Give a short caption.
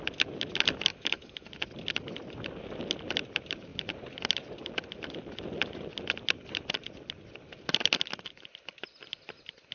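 Mountain bike climbing a dirt and gravel trail, heard from a helmet camera: tyres crunching over grit and stones, with rapid irregular clicks and rattles.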